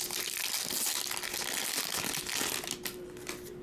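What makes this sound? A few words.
foil wrapper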